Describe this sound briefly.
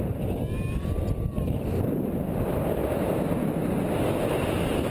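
Steady rush of airflow over a camera microphone on a paraglider harness in flight. Faint, wavering whistle tones come and go above it.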